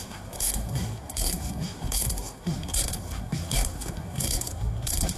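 A hand ratchet with a 19 mm socket turns the centre forcing screw of a harmonic balancer puller. Its pawl clicks in short bursts a little under once a second as the handle is swung back and forth, and the puller is drawing the crank pulley off the crankshaft.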